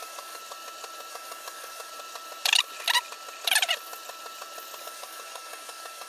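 Fast-forwarded sound of a straight razor being honed on a water stone: rapid, even ticking of strokes over a steady high hum that the speed-up has raised in pitch. A few short, louder bursts come about three seconds in.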